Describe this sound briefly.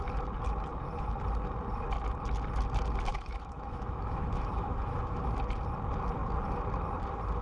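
Wind rumbling on the microphone of a camera riding along on a moving bicycle, with steady tyre-on-pavement noise and scattered clicks and rattles.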